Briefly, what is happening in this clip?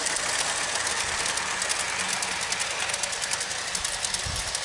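G scale model diesel locomotive and freight cars running along garden railway track, the wheels making a rapid, continuous clicking over the rail joints.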